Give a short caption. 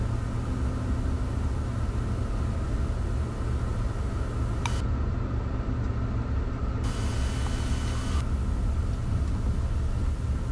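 Steady low cockpit rumble of a Gulfstream G200 business jet taxiing at idle thrust, with a faint steady whine.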